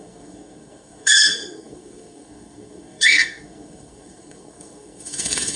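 Cockatiel giving two short chirping calls about two seconds apart, followed near the end by a brief rustle as it fluffs up its feathers.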